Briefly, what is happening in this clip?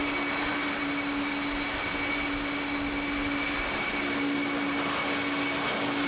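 Boeing 747-400's four jet engines at take-off thrust as the airliner rolls down the runway and lifts off. The engine noise is loud and steady throughout, with a steady low tone running beneath it.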